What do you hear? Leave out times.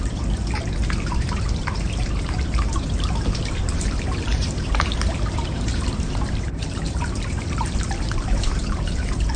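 Glue being brushed onto card and the card pressed down onto paper by hand: small sticky clicks, taps and paper rustling over a low steady hum.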